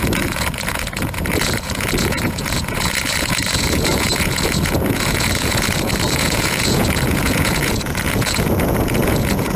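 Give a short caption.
Wind rushing over the microphone of a camera riding on a road bicycle, mixed with tyre noise on the asphalt.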